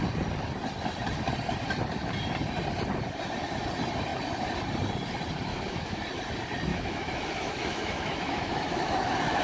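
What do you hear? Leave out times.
Freight cars of a BNSF manifest train rolling past close by: steel wheels on the rail make a steady rumble with a running clickety-clack over the rail joints, swelling and easing as the cars go by.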